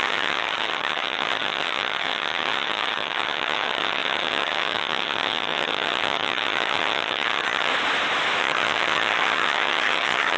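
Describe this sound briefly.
Steady rushing hiss of wind and road noise in a BMW E36 M3 race car at speed. The straight-six engine is faint beneath it, its pitch drifting slowly up and down.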